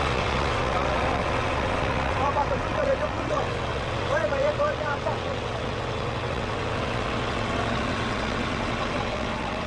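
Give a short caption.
Diesel engine of an ACE hydra mobile crane running steadily close by.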